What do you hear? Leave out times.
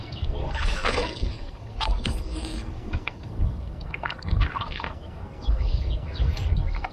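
Kayak paddle strokes in shallow water: several short splashes and drips as the blade dips and pulls.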